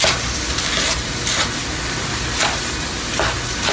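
Knife slicing vegetables on a cutting board, a sharp tap every half second to a second, over the steady sizzle of chicken breast frying in a pan.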